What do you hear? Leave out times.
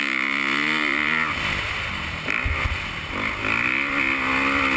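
Motocross bike engine revving hard and backing off again and again, its pitch rising and falling through the lap.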